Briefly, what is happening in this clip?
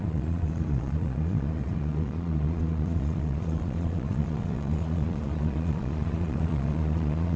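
Heavy diesel construction machinery running steadily with a low, droning engine hum.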